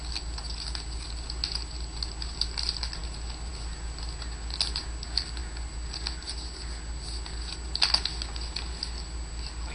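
Trading cards handled and flipped through by hand: a run of soft flicks and rustles of card stock sliding against each other, with one sharper click about eight seconds in, over a steady low electrical hum.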